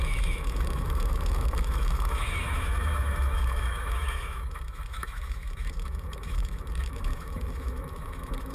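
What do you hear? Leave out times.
Steady low rumble of wind buffeting a handlebar-mounted camera and the wheels of a dog-pulled kick scooter rolling over a dirt trail at speed.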